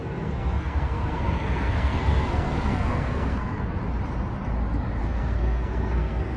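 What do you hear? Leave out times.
A car driving past.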